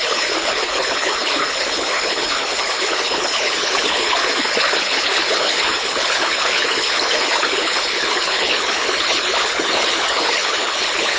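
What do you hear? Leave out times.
Rainforest ambience.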